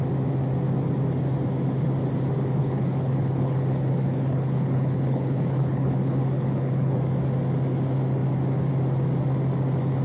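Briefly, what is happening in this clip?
Steady drone of a small propeller aircraft's engine and propeller, heard from inside the cabin in flight.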